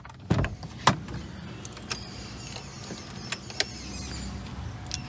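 Sharp clicks and knocks inside a car as the driver handles the car key and controls, over a steady low hum.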